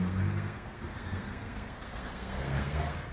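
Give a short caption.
Motor vehicle engine running in street traffic.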